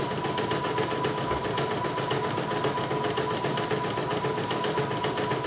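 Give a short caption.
CNY E900 portable embroidery machine stitching out a design: the needle runs at a rapid, even rate as the hoop carriage steps the frame, over a steady motor hum.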